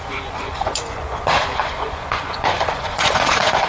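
Shotgun reports at a trap range: a sharp shot about a second in, then several more bangs and clicks in the second half.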